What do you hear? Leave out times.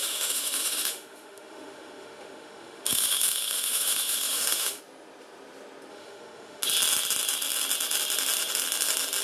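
MIG welder arc crackling and hissing as a shaft is welded to a steel hub.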